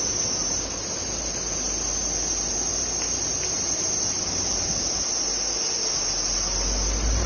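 A steady, high-pitched chorus of summer insects, an unbroken shrill drone.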